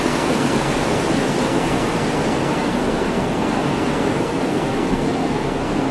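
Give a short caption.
Shelled corn pouring in a heavy stream from the opened gate of an overhead holding bin into a semi truck's grain trailer.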